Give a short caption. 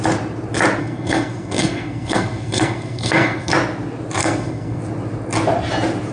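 Kitchen knife chopping a red onion on a cutting board.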